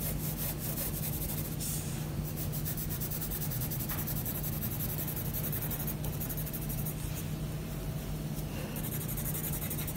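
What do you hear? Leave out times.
Graphite pencil scratching on drawing paper in quick, short hatching strokes as cat fur is shaded, faint and in clusters, over a steady low hum.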